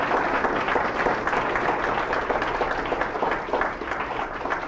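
Audience applauding at the end of a lecture: dense clapping that dies away near the end.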